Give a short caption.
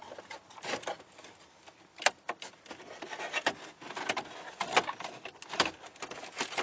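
Many light plastic clicks and rattles as a 2004 Chevrolet Silverado's instrument cluster is worked out of the dashboard by hand.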